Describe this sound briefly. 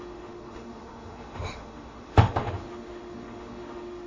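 Fluorescent light ballast humming steadily and loudly, a sign that the ballast needs changing. Over the hum come a few clinks and knocks of a frying pan and utensils on an electric stove.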